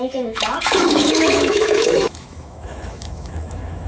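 Water pouring and splashing for about a second and a half, then cutting off abruptly.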